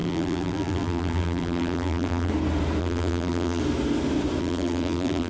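Kubota tractor's diesel engine running as the tractor drives along, a steady low drone.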